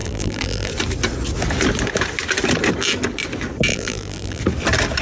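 Irregular small clicks and light knocks of plastic and metal parts being handled and fitted in a car's engine bay. They are thickest about one and a half to three and a half seconds in, with one sharper knock about three and a half seconds in.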